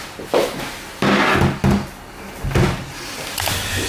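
A handful of household knocks and bangs: a longer, louder one a little over a second in, a sharp knock near three seconds, and a light click near the end.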